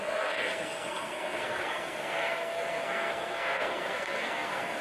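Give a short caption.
Airbus EC120B Colibri helicopter in flight.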